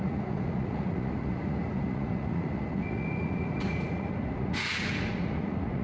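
TRA E200-class electric locomotive E215 hauling a freight train slowly into an underground platform, a steady low rumble. About four and a half seconds in comes one short, loud hiss of air from the air brakes.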